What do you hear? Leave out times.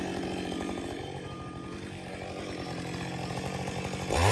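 Two-stroke chainsaw felling a conifer. It is revved up and blipped several times.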